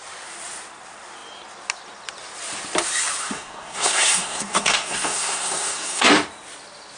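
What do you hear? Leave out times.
Handling of a yacht's wooden cabin door: scattered clicks and rustles as it is opened.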